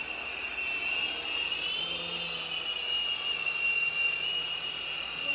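Sky Rover Vigilante toy RC helicopter in flight: its small electric motors and rotors whine steadily at a high pitch, which rises and falls slightly as the throttle changes.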